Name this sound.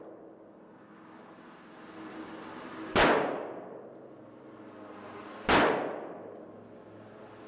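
revolver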